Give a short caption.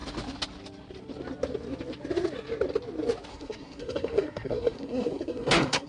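Domestic pigeons cooing, several birds overlapping in wavering calls.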